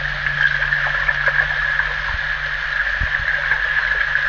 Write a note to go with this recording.
hydrophone underwater recording. the tourist boat approaching...